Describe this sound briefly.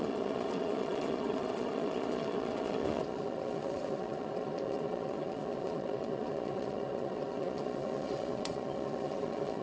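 Electric potter's wheel running at a steady speed, its motor giving a continuous hum as clay cups are thrown off the hump.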